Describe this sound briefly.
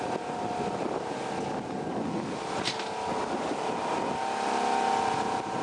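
Motorboat engines running steadily under way at cruising speed, with a droning hum that shifts a little in pitch, over a steady rush of wind and water.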